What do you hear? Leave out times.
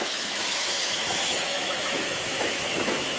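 Steam train heard from a carriage window as it runs through smoke and steam behind Bulleid Pacific 34092 City of Wells: a loud, steady rushing hiss of steam and running gear.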